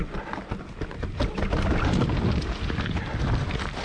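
Mountain bike clattering over rough, stepped trail: a jumble of quick knocks and rattles from the tyres and frame over a buffeting low rumble of wind and jolts on the camera microphone. It starts abruptly and louder at the very start.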